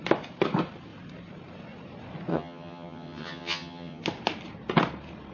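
Kitchen knife halving passion fruits on a plastic cutting board: scattered sharp taps and crunches as the blade cuts through the rind and meets the board, over a faint steady low hum.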